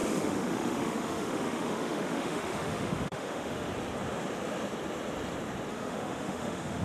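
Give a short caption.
Sea surf washing against a rocky shore, a steady rushing noise, with wind buffeting the microphone.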